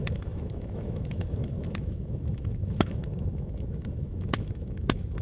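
Wood fire burning: a steady low rush of flame with scattered sharp crackles and pops, three of them louder in the second half.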